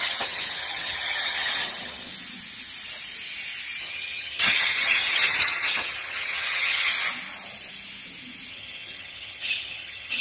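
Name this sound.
plasma cutter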